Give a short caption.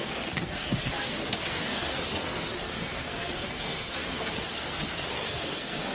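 Steady sea ambience of waves washing, with wind, swelling gently now and then.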